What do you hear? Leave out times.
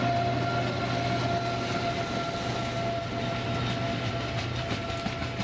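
LDH1250 diesel-hydraulic locomotive approaching with its engine growing steadily louder, with steady tones.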